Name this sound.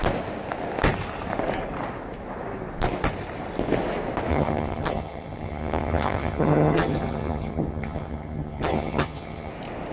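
fireworks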